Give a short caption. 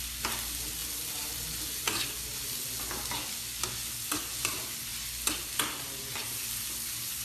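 Carrots sautéing in hot oil with onion, garlic and ginger: a steady sizzle, with a utensil stirring and knocking against the pan in irregular sharp clicks.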